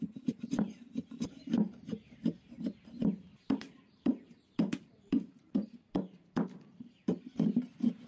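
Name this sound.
blade chopping bamboo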